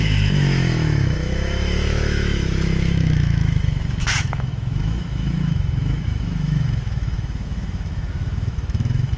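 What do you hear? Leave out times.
Trials motorcycle engine being blipped in a run of short revs that rise and fall as the bike climbs over boulders, settling back to a low running note afterwards.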